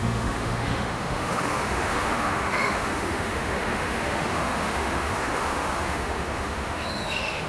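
Steady surf ambience: waves washing on a shore, with a couple of faint bird calls, one about two and a half seconds in and another near the end.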